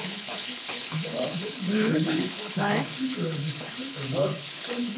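Sausages, peppers and mushrooms sizzling steadily on an electric plancha griddle, with indistinct voices underneath.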